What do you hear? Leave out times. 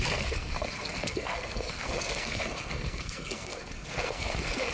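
Shallow water splashing and sloshing as a bamboo-poled push net is shoved through it by a wading person, with trickling water.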